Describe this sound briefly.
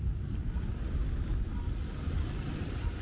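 Steady, loud noise of heavy rain, with a continuous low rumble underneath.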